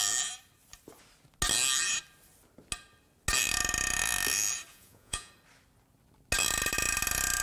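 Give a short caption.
Main cylinder head bolts on a Toyota 2GR-FE V6 being broken loose with a breaker bar.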